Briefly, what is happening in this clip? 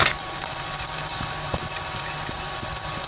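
Whole boiled eggs sizzling softly in hot oil in a pan, a fine steady crackle.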